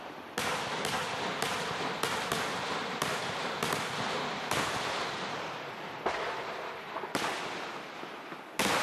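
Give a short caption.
Aerial fireworks display: shells bursting in quick succession, many sharp bangs over a continuous dense crackle.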